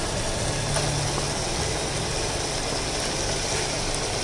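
Steady sizzle of mutton frying in a pressure cooker pan, with a faint clink of the spoon against the bowl about a second in.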